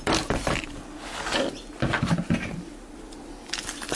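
A thick handmade paper junk journal being picked up and handled on a desk: a sharp thump about a quarter second in, then further knocks and paper rustling as it is opened.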